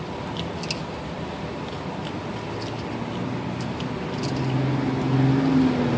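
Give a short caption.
A raccoon eating dry cat food from a bowl: scattered soft crunches and clicks of kibble over a steady low hum.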